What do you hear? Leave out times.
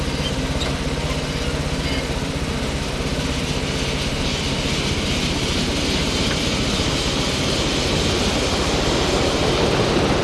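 Miniature live-steam train running along its track: a steady rumble of the cars rolling on the rails.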